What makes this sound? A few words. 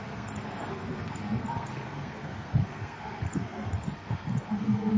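computer mouse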